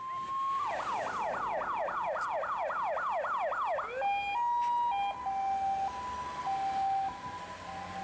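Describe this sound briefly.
Fire engine sirens of several departing fire-brigade vans: a fast warbling yelp.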